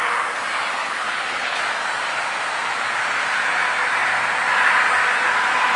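Steady background room noise: an even hiss with a faint steady hum and no distinct events.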